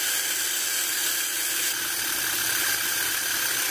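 A 3.6-volt cordless screwdriver's small motor runs steadily, spinning a very thin drill bit pressed against thin plywood. The bit fails to bore through.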